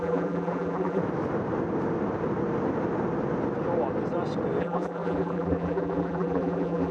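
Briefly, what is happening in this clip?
Airbus A320 cabin noise in flight: a loud, steady rush of engines and airflow with a constant hum underneath.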